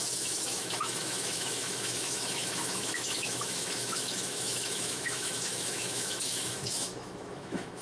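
Kitchen sink faucet running as hands are washed under it after chopping jalapeño, with a few small splashes and clicks. The water shuts off about six and a half seconds in.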